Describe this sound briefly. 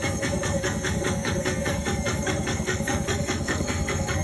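Indesit front-loading washing machine spinning, its drum knocking in a rapid, even rhythm over a steady hum.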